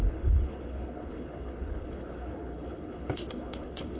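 Small plastic clicks from an S.H.Figuarts Frieza action figure as its arm joints are posed by hand. A low handling rumble comes near the start, then a quick run of three or four sharp clicks about three seconds in and one more at the end.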